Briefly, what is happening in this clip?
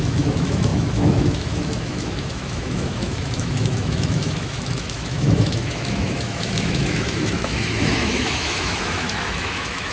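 Heavy rain pouring onto pavement and planters in a steady, dense hiss, with low rumbles of thunder swelling and fading several times.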